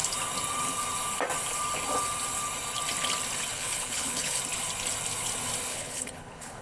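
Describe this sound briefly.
Kitchen tap running into a sink, with a couple of sharp knocks of things being handled in it.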